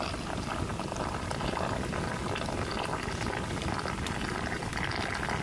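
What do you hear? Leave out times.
Water bubbling at a boil in a camp pot, a dense steady bubbling.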